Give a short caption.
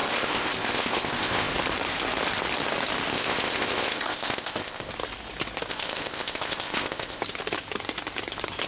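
Heavy rain pouring down, with many separate drop hits heard through the hiss.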